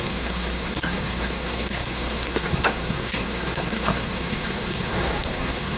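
Scattered faint clicks and ticks of small steel trigger-group parts and a brass pin being fitted together by hand, over a low steady hum.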